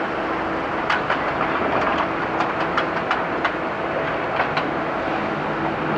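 Stopped city traffic idling: a steady engine hum from the lorry and vans standing alongside, with a scattered run of light clicks partway through.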